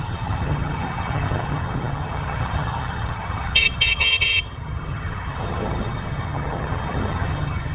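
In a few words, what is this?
bicycle horn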